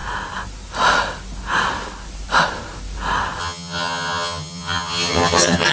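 An elderly woman's short, rasping gasps for breath, a little more than one a second: the labored breathing of a dying woman. In the last second come a few louder, sharper sounds.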